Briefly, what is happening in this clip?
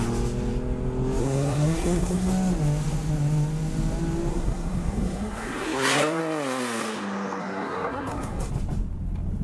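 BMW M4's tuned twin-turbo straight-six with an Armytrix exhaust, driven hard through the gears. Its note climbs and drops back with each shift, with several short, sharp rushes of noise between shifts.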